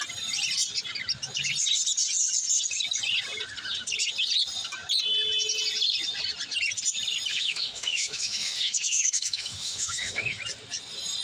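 Budgerigars chattering: a dense, continuous run of quick high chirps and warbles.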